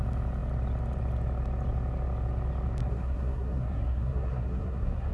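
An engine running steadily, a low even hum that holds the same pitch throughout.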